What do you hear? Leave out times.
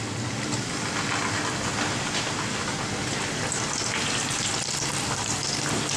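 Chicken-stuffed bread rolls deep-frying in medium-hot oil in a pan.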